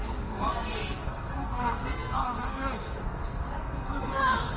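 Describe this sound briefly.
Distant shouts and calls from players and coaches across a football pitch, over a steady low rumble.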